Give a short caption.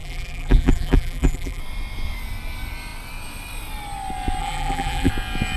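Motor and propeller of an RC F4U Corsair warbird on landing approach at about half throttle.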